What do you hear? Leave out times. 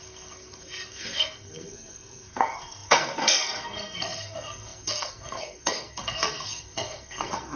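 A spatula scrapes and clinks against a cooking pan, with knocks of the pan, as boiled, softened onion is emptied out into a bowl.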